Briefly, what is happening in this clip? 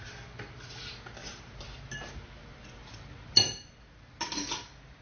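A utensil scraping and tapping food off a plastic plate into a glass bowl, with light clicks throughout.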